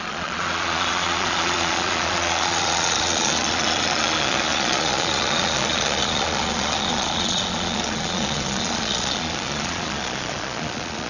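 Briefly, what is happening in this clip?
Old Mitsubishi Fuso diesel trucks' engines passing close: the first runs loud.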